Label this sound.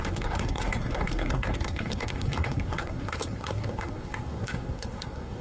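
crowd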